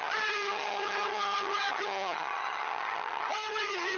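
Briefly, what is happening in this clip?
Excited men yelling and cheering in long, high held shouts, several voices at once over crowd noise, as a 463 kg record deadlift goes up and is locked out.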